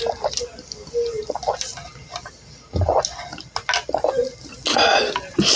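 Sipping a drink through a straw from a plastic tumbler: soft sucking and swallowing mouth sounds, with two short, louder rushes of noise near the end.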